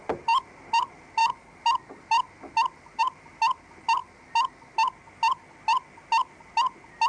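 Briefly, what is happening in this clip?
White-breasted waterhen calling.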